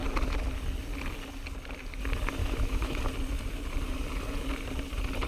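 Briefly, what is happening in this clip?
A YT Jeffsy mountain bike being ridden fast over dirt and rock, heard through an action camera's microphone: tyres crunching and the bike's chain and frame clattering over bumps, under a steady rumble of wind on the microphone.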